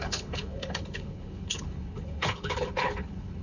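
Aluminium drink can being crushed and squeezed in a hand, giving a run of sharp, irregular crinkling clicks.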